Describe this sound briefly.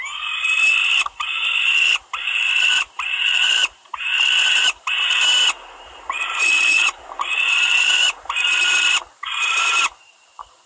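Young peregrine falcons calling harshly.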